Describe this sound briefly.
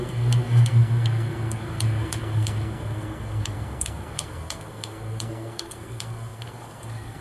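Small metal brake parts clicking and ticking irregularly as a Shimano Deore cantilever front brake is fitted and adjusted by hand.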